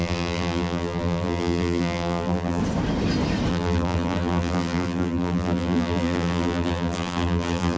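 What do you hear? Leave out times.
Freight train of empty intermodal double-stack well cars rolling past: a steady rumble of steel wheels on rail, with the clickety-clack of wheels passing over rail joints.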